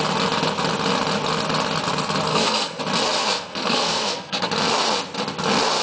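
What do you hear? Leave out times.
Ford NASCAR stock car's race V8 running loud and rough.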